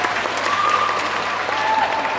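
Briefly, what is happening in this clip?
Audience applauding, with voices among the crowd.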